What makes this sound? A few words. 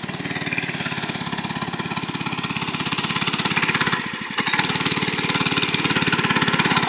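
mini bike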